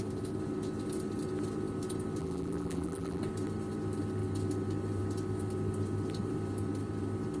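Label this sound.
microwave oven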